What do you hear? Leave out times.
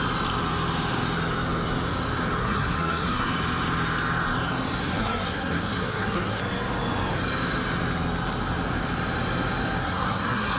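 An engine running steadily at an even pitch, with no breaks.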